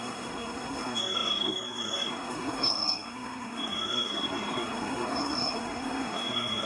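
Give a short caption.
Gould & Eberhardt metal shaper running, its ram stroking back and forth as the high-speed-steel toolbit takes cuts across an aluminium soft jaw, over a steady motor hum.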